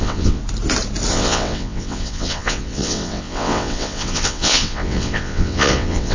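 Clear plastic shrink-wrap film crinkling and crackling as a knife blade slits it along the edge of a cardboard box: a continuous run of small sharp crackles and clicks.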